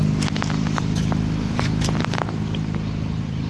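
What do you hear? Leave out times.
A steady low rumble with scattered sharp clicks.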